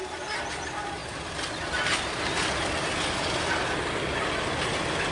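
Class 50 diesel-electric locomotive's English Electric 16-cylinder engine running as it approaches, a steady low rumble that grows a little louder about one and a half seconds in. A brief loud tone sounds right at the start.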